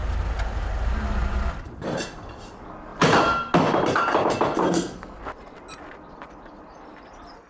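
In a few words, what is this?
truck engine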